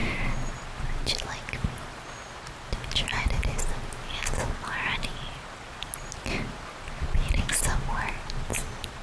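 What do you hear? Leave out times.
A woman whispering close to the microphone in short, breathy phrases, with a few small clicks between them.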